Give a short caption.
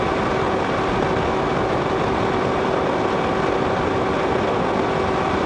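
A radio-controlled foam model airplane in flight, heard through its onboard camera's microphone: the motor and propeller give a steady hum of unchanging pitch over loud rushing wind noise.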